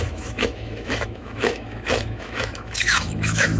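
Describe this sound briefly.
Hard freezer frost being crunched and scraped by hand, a dense run of irregular crisp crunches.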